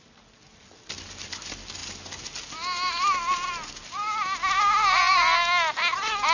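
A run of high, quavering animal calls in quick succession, their pitch wobbling rapidly, starting about two and a half seconds in and getting louder toward the end. They are set over a rustling scuffle that begins about a second in.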